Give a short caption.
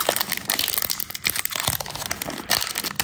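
Foil wrapper of a Pokémon card booster pack crinkling and tearing as it is ripped open by hand, in irregular crackly bursts.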